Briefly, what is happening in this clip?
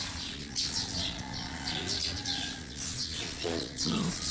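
Small birds chirping in short, repeated high chirps over a steady low hum.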